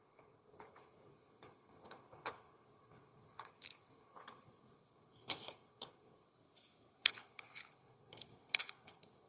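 Tint film being handled and trimmed by hand against a car window: scattered, irregular soft crackles and sharp ticks. The sharpest come about seven and nine seconds in.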